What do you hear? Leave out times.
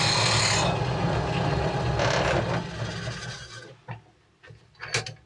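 Bench drill press starting up and drilling into a small metal bracket held in a machine vise.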